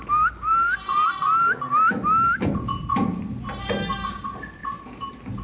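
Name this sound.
sheep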